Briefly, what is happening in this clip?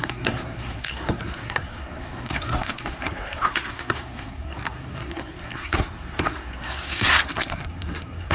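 USPS Priority Mail cardboard boxes being handled and torn open: scattered scrapes and knocks of cardboard, with a few longer stretches of cardboard and tape tearing.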